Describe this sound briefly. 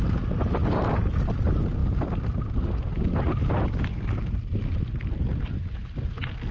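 Wind buffeting the microphone while riding an electric mountain bike: a steady low rumble with scattered short knocks and rattles.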